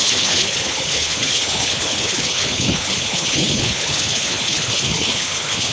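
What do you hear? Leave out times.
Heavy rain pouring down steadily.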